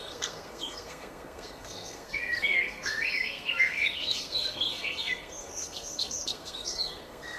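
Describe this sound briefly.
Several songbirds singing and chirping in bursts of quick high twittering phrases, with short pauses between, over a faint steady hiss.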